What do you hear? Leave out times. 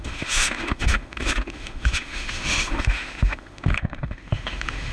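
Rustling and sharp knocks of handling a GoPro against a jacket.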